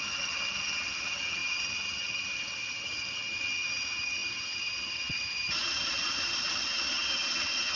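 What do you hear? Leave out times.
Electric food processor motor running with a steady whine as its blade whips frozen strawberries, banana and chilled cream into a mousse.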